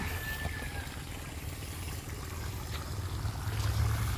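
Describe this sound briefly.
Outdoor pond ambience: a steady low rumble with faint trickling water.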